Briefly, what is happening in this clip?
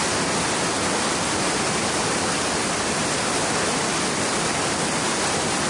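Waterfall rushing: a loud, steady roar of falling water.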